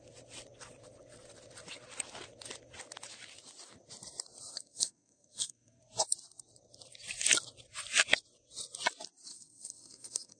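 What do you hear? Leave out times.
Hands squishing, pressing and stretching glossy slime: irregular sticky clicks and crackles, some coming in quick clusters.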